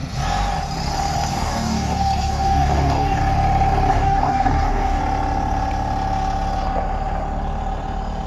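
Rotary-engined car running steadily and driving off, a loud even engine note that cuts off abruptly near the end.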